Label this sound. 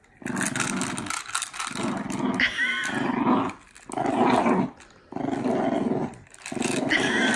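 growling animal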